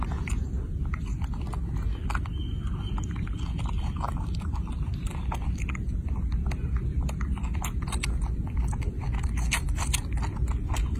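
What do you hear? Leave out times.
A baby macaque chewing grapes close to the microphone.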